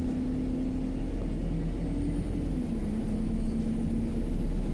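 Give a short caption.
Alexander Dennis Enviro 200 MMC single-deck bus heard from inside the passenger cabin while driving: a steady diesel engine and road rumble. The engine note rises and falls several times as the bus speeds up and slows.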